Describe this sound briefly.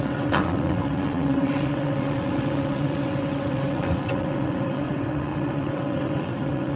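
Hyundai crawler excavator's diesel engine running steadily with a whining tone, broken by several short clanks of the bucket.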